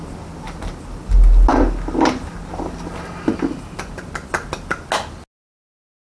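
Handling noise from hands working over a radio-controlled car: a dull thump about a second in, then scattered knocks and light clicks. The sound cuts off abruptly about five seconds in.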